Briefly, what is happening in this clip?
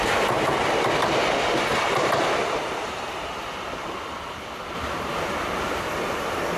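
Korail ITX-Saemaeul electric multiple unit passing close by.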